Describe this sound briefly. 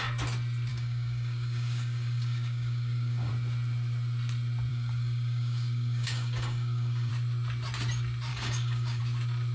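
Industrial sewing machine with its electric motor humming steadily.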